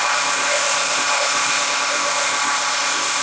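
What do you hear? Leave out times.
Gravity-feed air spray gun hissing as it sprays clear finish onto a wooden tabletop, over the steady electric hum of an air compressor.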